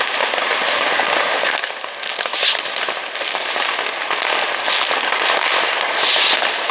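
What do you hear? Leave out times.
New Year's fireworks going off all over town: a dense, continuous crackle of firecrackers and rockets with many sharp bangs.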